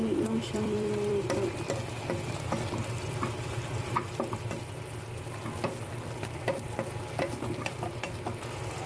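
Wooden spatula stirring squash, chicken and malunggay (moringa) leaves in a pot of hot broth, with scattered light knocks of the spatula against the pot over a steady cooking noise underneath.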